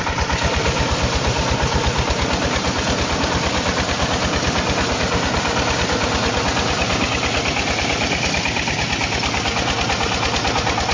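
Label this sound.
diesel engine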